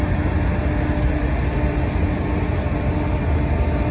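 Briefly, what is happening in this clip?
A boat's engine running steadily under way: a low rumble with a constant hum above it.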